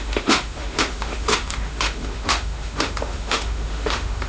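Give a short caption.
Close-miked biting and chewing through the hard chocolate coating of ice cream bars.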